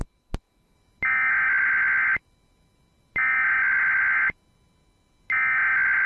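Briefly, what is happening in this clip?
Emergency Alert System SAME data bursts in groups of three.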